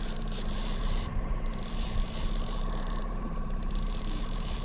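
Boat motor running steadily at trolling speed, a constant hum with wind and water noise over it.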